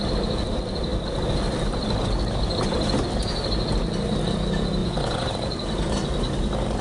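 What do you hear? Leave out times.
A vehicle engine running on the street.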